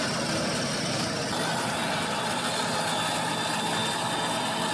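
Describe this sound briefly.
Claas Jaguar forage harvester chopping maize with a tractor and forage wagon running alongside: a steady, loud engine drone with a high whine over it. The mix of machine sounds shifts several times.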